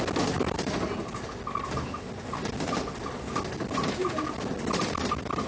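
Interior of a Scania K310UD double-decker bus under way, heard from the passenger cabin: the engine drones steadily beneath frequent small rattles and knocks from the bodywork and fittings.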